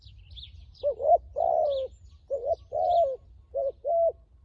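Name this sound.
dove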